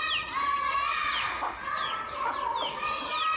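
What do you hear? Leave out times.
A flock of domestic chickens feeding: many chicks peeping in quick, short chirps over a hen's clucking and longer held calls.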